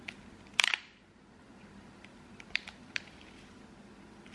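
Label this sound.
plastic knife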